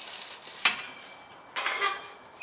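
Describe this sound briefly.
Galvanised tubular steel field gate being worked open: a handful of metallic clanks and rattles from the gate bars and its spring-loaded latch bolt, each ringing briefly.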